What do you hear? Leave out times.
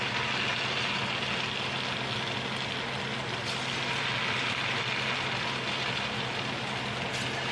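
Churro dough frying in a pot of hot oil.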